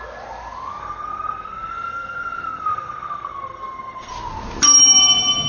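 A siren wailing in one long slow rise and fall of pitch over faint street hum. About four and a half seconds in, a single loud bell-like ding rings out and fades over about a second.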